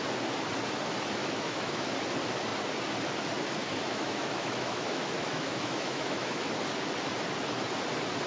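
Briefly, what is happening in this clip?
Water of a rocky stream cascading over boulders in a small falls: a steady, loud rush that does not change.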